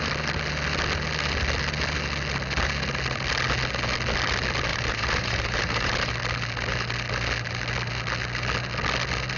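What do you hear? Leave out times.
Motorbike engine running steadily while riding.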